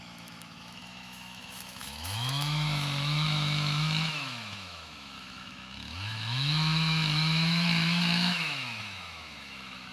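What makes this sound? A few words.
chainsaw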